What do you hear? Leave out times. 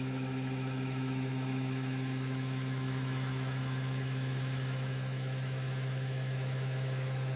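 CNC machine's water-cooled spindle running steadily as its cutter grinds a groove into a slab under coolant spray: a constant hum with several steady tones.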